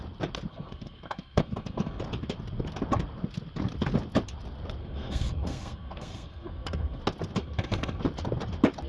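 Hand tools and metal suspension parts clicking and knocking in quick, irregular succession as a car's front suspension is worked on. Near the end a steady pitched hum takes over.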